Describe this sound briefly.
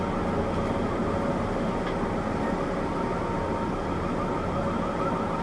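Distant outdoor warning sirens sounding over a steady background hiss, with held tones and a fast, repeating warble.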